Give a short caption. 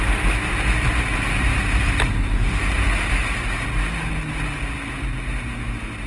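Sport motorcycle engine heard from the rider's helmet with heavy wind rush: cruising.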